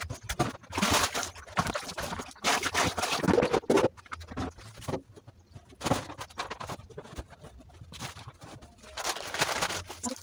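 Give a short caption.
Plastic basins and containers being moved and set down on shelves and a tiled floor.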